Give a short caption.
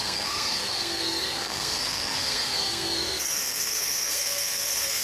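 Angle grinder working steel: a high motor whine over the hiss of a flap disc grinding down welds, in several short runs.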